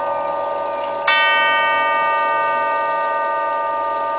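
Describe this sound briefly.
Herschede Model 217 nine-tube hall clock striking the hour on one chime tube.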